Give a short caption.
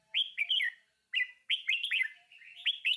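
Red-whiskered bulbul chicks and parent chirping at the nest.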